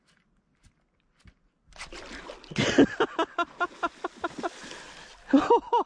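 Bass blowing up on a topwater soft-plastic lure: a sudden loud splash about two and a half seconds in, then the hooked fish thrashing and splashing at the surface. Short excited shouts are heard over it.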